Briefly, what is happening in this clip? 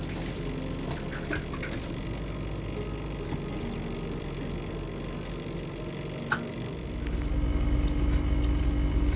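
Steady mechanical hum of a small computer fan running inside a still-air incubator.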